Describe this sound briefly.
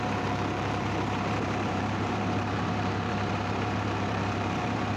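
Massey Ferguson 5245 tractor's three-cylinder diesel engine running steadily at a constant speed while the tractor works through wet, muddy field.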